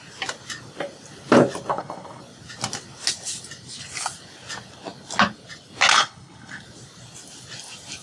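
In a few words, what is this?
ink blending tool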